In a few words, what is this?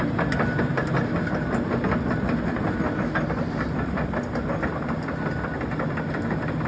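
excavator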